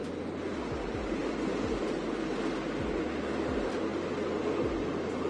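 Rocky Mountain Construction hybrid roller coaster train running along its steel track during a test run, a steady rumbling roar that swells a little toward the end.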